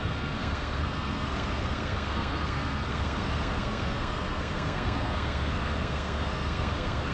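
Passenger train running along the line: a steady, deep rumble of wheels on rail under an even rushing noise.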